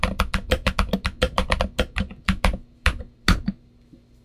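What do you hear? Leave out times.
Redragon K530 mechanical keyboard with Gazzew U4Tx tactile switches, SA-profile ABS keycaps, switch pads and felt, typed on fast and continuously: a dense run of keystrokes.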